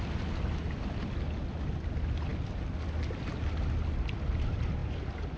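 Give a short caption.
Wind buffeting the microphone: a steady low rumble with a wash of noise over it and no break.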